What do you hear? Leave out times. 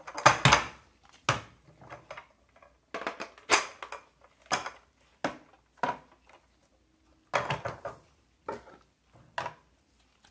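Hard plastic toy-plane parts clicking, knocking and rattling as they are handled and pulled apart.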